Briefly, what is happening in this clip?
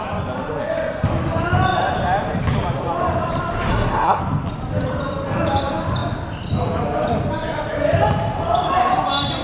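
Basketball bouncing on the gym floor during play, with players' voices calling out across a large, echoing sports hall.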